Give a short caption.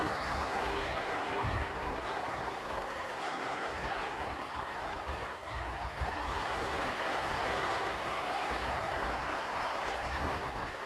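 Small waves washing and breaking in shallow surf, with wind buffeting the microphone.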